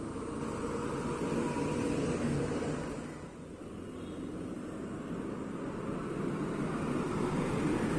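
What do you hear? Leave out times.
Busy road traffic: trucks and other vehicles pass, their engine and tyre noise swelling and fading several times.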